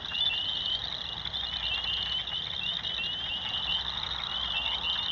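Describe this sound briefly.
A dense night chorus of frogs: many short, high-pitched rising calls overlap without a break at a steady level.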